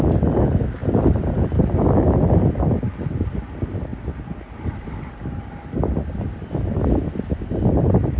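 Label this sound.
wind noise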